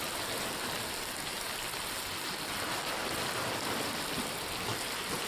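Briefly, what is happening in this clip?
Vegetables sizzling in a wide black pan over a wood fire, a steady frying hiss that swells louder a few times as fresh greens and chopped tomatoes go into the hot oil.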